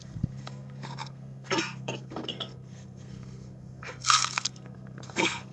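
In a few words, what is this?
crunching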